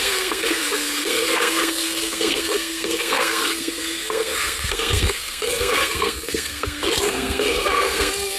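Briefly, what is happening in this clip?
Chicken pieces sizzling as they fry in a clay pot over a wood fire, with a metal spoon stirring and scraping against the pot in irregular strokes.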